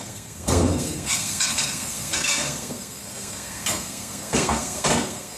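Metal and crockery clatter at a commercial stainless-steel pass-through dishwasher. A heavy metal bang comes about half a second in, then clinking of cups and racks, and a few more sharp knocks near the end.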